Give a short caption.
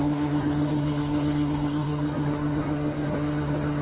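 Twin Yamaha 150 outboard motors running steadily at a constant cruising speed under load, with water and spray rushing past the hull. These are engines that were submerged when the boat sank, and they are running smoothly on their first sea trial.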